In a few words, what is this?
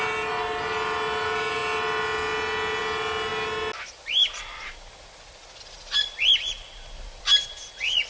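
horn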